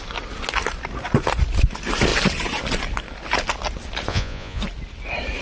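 Footsteps through leafy forest undergrowth: irregular crunches and rustles of leaves and twigs underfoot, the sharpest knock about one and a half seconds in.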